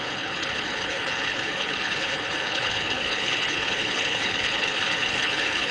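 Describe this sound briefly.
Model Searl Effect Generator running, its ring of rollers spinning around the central ring while the small relay-type switches around it click in rapid succession, a dense mechanical rattle.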